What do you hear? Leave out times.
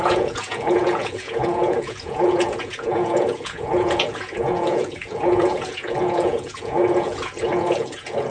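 Whirlpool Cabrio top-loading washing machine agitating a load in deep water with the lid open: water sloshing.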